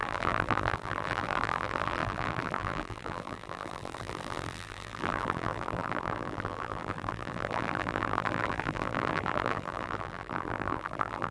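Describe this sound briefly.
Wind and road noise from a BMW touring motorcycle on the move.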